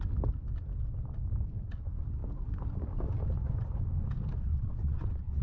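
Irregular footsteps, several a second, over a steady low rumble of wind on the microphone.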